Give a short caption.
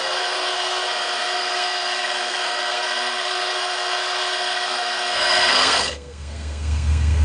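Mini milling machine spindle running with an end mill taking a light clean-up cut, a couple of thousandths, off the face of a small brass part.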